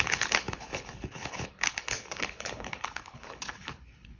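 Clear plastic zip bag crinkling and rustling as it is handled, a dense run of small crackles that dies away near the end.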